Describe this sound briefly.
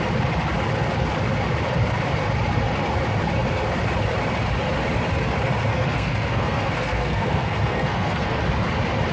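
Steady roar of engine and rushing air heard inside an airliner cabin in flight, with a faint steady hum over the deep rumble.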